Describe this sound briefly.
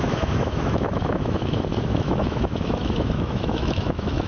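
Steady wind noise on the microphone over the sound of a boat on open water.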